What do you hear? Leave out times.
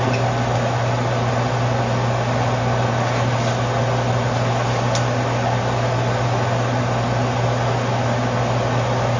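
A steady mechanical hum with an even hiss over it, like a fan running.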